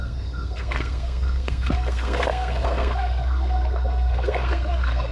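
Water splashing and sloshing as a person wades into a shallow muddy river and moves through it, in irregular bursts from about half a second in. Short repeated chirping calls go on in the background.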